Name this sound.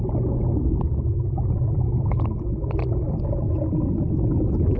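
water, outboard motor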